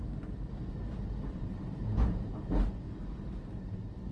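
Great Orme Tramway's cable-hauled tramcar running downhill on its rails, heard on board: a steady low rumble with two knocks a little over two seconds in, about half a second apart.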